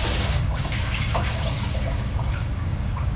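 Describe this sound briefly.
A stockpot of water at a boil on the stove: a steady low rumble with a watery hiss.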